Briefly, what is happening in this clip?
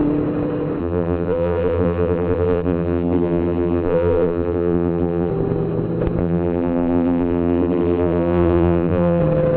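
Onboard sound of a Legend race car's Yamaha motorcycle engine running hard, its revs climbing and dropping again and again through gear changes.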